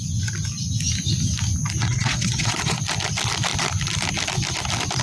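Crinkling of a plastic-foil instant-coffee sachet being handled and shaken out over a glass mug: a rapid run of crackles, thickest from about halfway through until shortly before the end.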